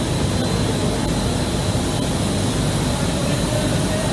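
Textile mill machinery running, around a continuous bleaching range: a steady, loud mechanical noise with a thin, high whine held on one pitch.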